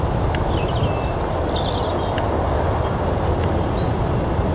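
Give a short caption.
Countryside ambience: a steady low rumble of background noise with small birds calling in short, scattered chirps.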